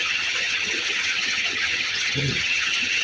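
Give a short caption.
Steady, high-pitched forest background hiss with a thin held tone running through it, unchanging throughout.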